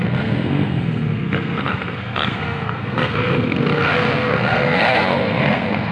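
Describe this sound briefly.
Several dirt bike engines revving up and down as the bikes ride past on a dirt race track, their pitches rising and falling over one another.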